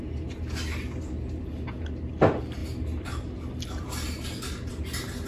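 Soft, faint wet rustling and small clicks of blanched leafy greens being handled and lifted off a plate, with one brief louder sound, falling in pitch, about halfway through.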